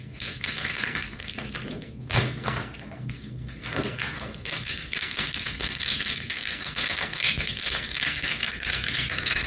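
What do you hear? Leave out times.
Plastic food wrapper crinkling in the hands as a packaged donut is squeezed and turned.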